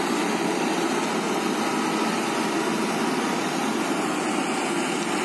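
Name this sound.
diesel engine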